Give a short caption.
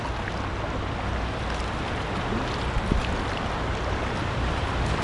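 Rushing river water splashing around a kayak's bow as it runs a choppy riffle, with wind rumbling on the microphone.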